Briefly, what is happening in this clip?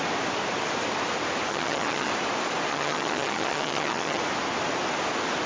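Whitewater rapids rushing steadily, a dense, unbroken noise of churning water pouring around boulders.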